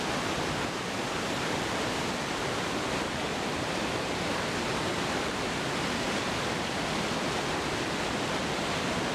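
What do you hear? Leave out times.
Ahvenkoski waterfall on the Tohmajoki river.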